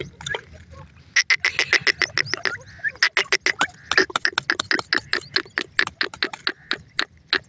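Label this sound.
francolin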